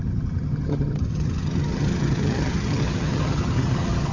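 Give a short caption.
ATV engine running steadily with a low drone.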